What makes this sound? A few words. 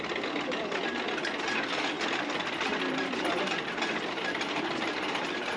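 bell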